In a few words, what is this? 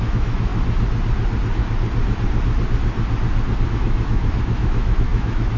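white noise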